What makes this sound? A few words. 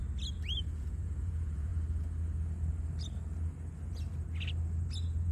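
myna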